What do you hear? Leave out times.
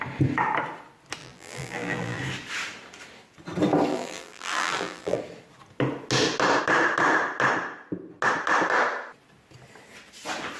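Steel-headed hammer knocking a glued pine assembly and its wooden dowels together.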